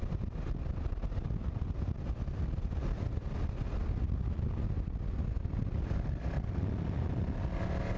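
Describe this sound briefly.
KTM 990 Adventure's V-twin engine running on the road under a steady rush of noise.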